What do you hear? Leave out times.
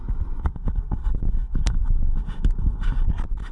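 Full-face respirator mask being breathed through and handled. Irregular clicks and knocks from the mask and hose connection come over a heavy low rumble.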